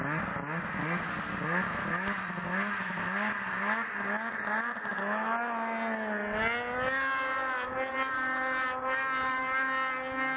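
Snowmobile engine running, its pitch rising and falling with the throttle, then climbing and holding at a steady high pitch about two-thirds of the way through.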